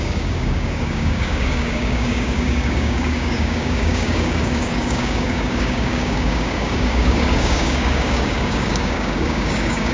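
Double-decker diesel buses, among them a Scania N230UD, running steadily as they pull in to the stop. The sound is a low engine rumble with a steady drone that fades out near the end.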